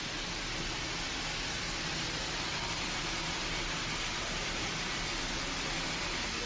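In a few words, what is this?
steam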